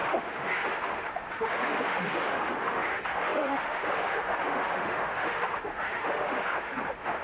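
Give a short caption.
Water splashing and gurgling continuously, over a low steady hum.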